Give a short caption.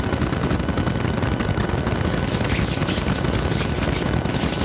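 Steady crackling static noise with a faint steady high tone underneath, unchanging throughout.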